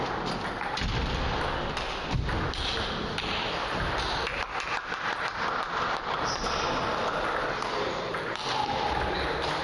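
Table tennis ball clicking sharply off the table and bats, a quick run of clicks about three and a half to five and a half seconds in, over steady hall noise. A few low thuds come near the start.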